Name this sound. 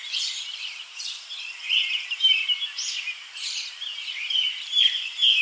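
bird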